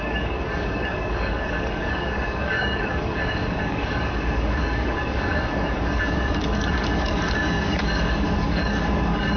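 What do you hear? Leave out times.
A freight train led by GE ES44AH diesel locomotives approaches and grows steadily louder.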